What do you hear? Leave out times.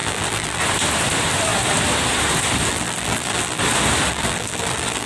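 Hail and rain falling steadily: an even hiss with scattered sharp ticks of hailstones striking.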